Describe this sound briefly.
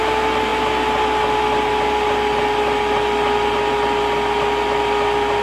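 Chinese diesel heater running, its blower fan making a steady rushing whine that slowly falls in pitch as the controller backs off the fan speed toward the set point in the normal run state.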